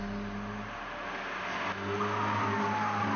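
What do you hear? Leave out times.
Perodua Myvi hatchback engine accelerating hard.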